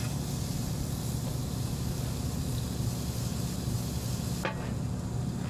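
Hamburger patties sizzling on a Weber gas grill, a steady hiss. About three-quarters through, the grill lid shuts with a short knock and the sizzle goes a little duller.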